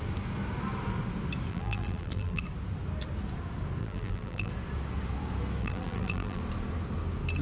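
Steady rumble of road traffic, with scattered short, sharp clicks and clinks over it.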